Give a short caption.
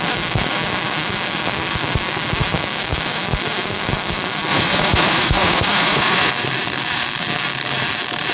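MIG welding arc on a steel truck frame rail, sizzling steadily as the wire feeds.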